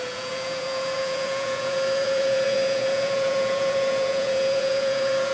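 Dyson upright vacuum cleaner's motor running with a steady high whine and rushing air, getting louder over the first couple of seconds as it comes up to speed. It runs with all its filters fitted, pulling air through a hose into a suction gauge.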